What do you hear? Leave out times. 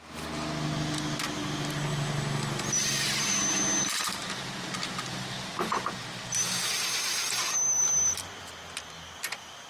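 Cordless impact wrench running the lug nuts onto a car's rear wheel, a long run with a high motor whine.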